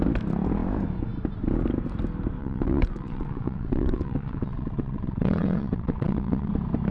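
Off-road motorcycle engine running and revving in short bursts as the bike works up a rocky climb, with clatter and scraping mixed in.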